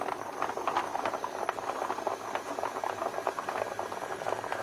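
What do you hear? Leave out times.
Motor driving a wheel through a 3D-printed planetary gearbox: a steady rattling whir with dense, fast clicking from the plastic gears. The spinning tyre is being held back by hand, which loads the motor, and it keeps turning.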